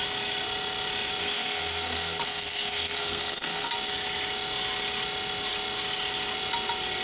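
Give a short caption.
Belt grinder running.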